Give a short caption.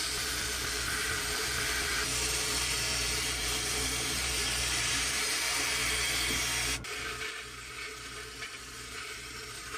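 Sandblaster gun in a blast cabinet blowing abrasive against a rusty round metal part.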